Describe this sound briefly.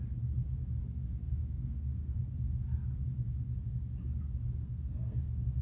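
A steady low rumble, with a few faint small knocks now and then.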